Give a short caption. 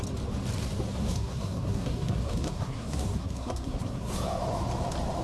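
Hyundai Porter 4WD truck driving slowly on a gravel road: steady engine and road rumble, with frequent short clicks and knocks from the tyres rolling over gravel and potholes.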